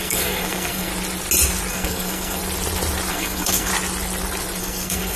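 Steel spoon stirring diced pumpkin in a stainless steel pan over a steady sizzle, mixing in jaggery so it melts. The spoon clinks against the pan four times, loudest about one and a half seconds in, over a faint steady low hum.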